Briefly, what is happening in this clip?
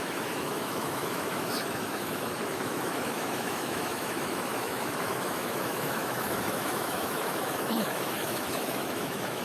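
Rocky river running fast over stones in shallow rapids, a steady rush of water.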